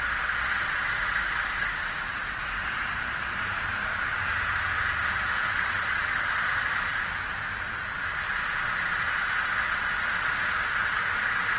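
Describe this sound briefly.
Street traffic noise: a steady hiss with low rumbles as cars drive past, while dump trucks idle across the street.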